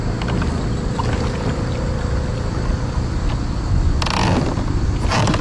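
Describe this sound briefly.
Steady low rumble of wind on the microphone out on open water.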